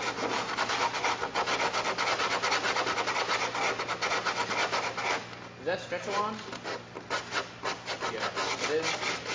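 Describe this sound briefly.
Hand sanding of smoothing compound on the wing of an MQ-1B Predator drone, to match the wing's contour.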